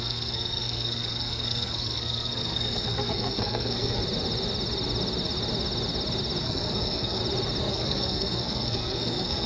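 Steady high-pitched chorus of night-singing insects: a continuous, rapidly pulsing trill.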